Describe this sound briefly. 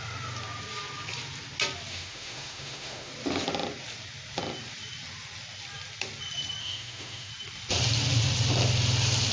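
Sliced onions frying in hot oil in a wok, stirred with a slotted spoon that scrapes and taps the pan now and then.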